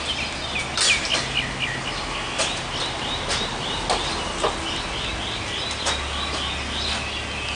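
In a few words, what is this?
bird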